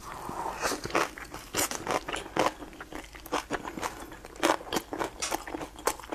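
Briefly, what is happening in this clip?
Close-miked crunching and chewing of a crispy fried pastry.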